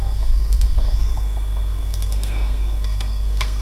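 Computer keyboard and mouse clicks, scattered and irregular: a pair just under a second in, a quick run of several a little after two seconds, and another near the end. A steady low electrical hum lies under them.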